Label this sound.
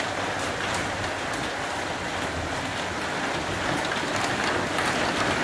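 rain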